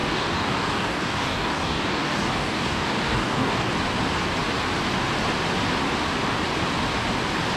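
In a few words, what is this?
creek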